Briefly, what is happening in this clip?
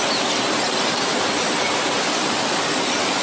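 Steady, even background hiss with a few brief high-pitched chirps in the first part, like outdoor ambience.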